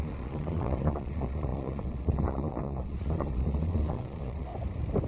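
Strong wind buffeting the microphone over high waves breaking and washing on a beach, a continuous rough rushing with a heavy low rumble and irregular splashes.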